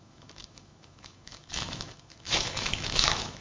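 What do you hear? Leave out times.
Foil wrapper of a Prizm Fast Break basketball card pack crinkling and tearing as it is ripped open by hand. A few light ticks come first.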